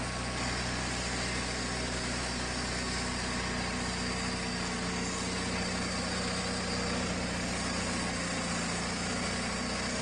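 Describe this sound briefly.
John Deere garden tractor's engine running steadily and loud, heard from the driver's seat as the tractor backs out.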